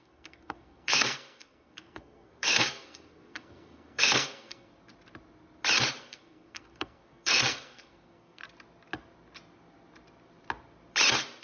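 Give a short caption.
Aplus D5416 cordless battery-powered carpet stapler firing staples into a wooden board.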